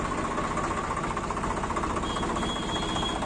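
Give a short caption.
Swaraj 855 FE tractor's three-cylinder diesel engine idling steadily.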